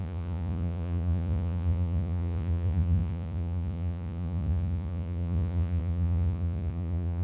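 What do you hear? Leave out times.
A boat's engine running with a steady low drone, under a constant rush of wind and water.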